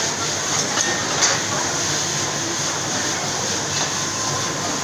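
Steady roar of an open restaurant kitchen's gas wok burners running at full flame, with a couple of short metal clinks of a ladle against a wok about a second in.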